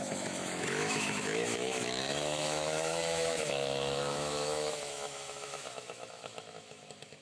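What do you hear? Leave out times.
WSK 125 motorcycle's single-cylinder two-stroke engine being ridden hard on a dirt track, revving up and falling back again and again.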